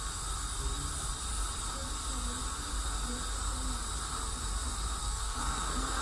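Ultrasonic dental scaler running with its water spray, together with the hiss of the suction: a steady high whine over an even hiss as tartar is scaled off the teeth.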